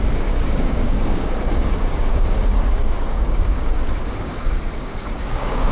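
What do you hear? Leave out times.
Small sea waves breaking and washing up a sandy beach.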